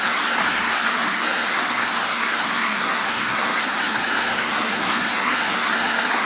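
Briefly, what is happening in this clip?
Large audience applauding steadily after a lecture.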